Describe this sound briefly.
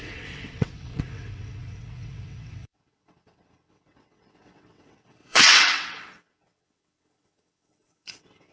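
.22 hollow-point rounds fired at a target.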